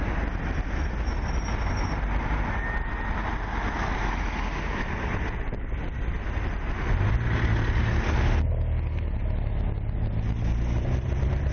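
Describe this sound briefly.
Road traffic: cars driving past close by on a roundabout, a steady noisy rumble with strong low end.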